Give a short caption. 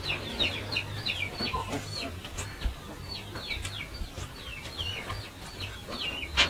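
A bird chirping steadily.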